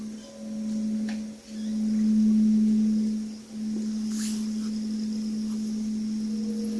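Quartz crystal singing bowl sounding one steady, pure low tone that swells and fades twice, then holds even. A fainter, higher tone rings above it near the end.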